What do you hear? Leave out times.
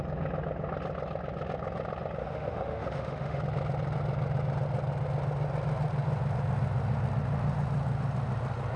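Two English Electric Class 50 diesel locomotives, with 16-cylinder engines, haul a passenger train up and past at speed.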